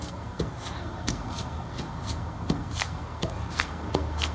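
Light, irregular dabbing taps, about three a second, as paint is pressed by hand onto a cotton tote bag laid over newspaper, with a faint rustle of the paper.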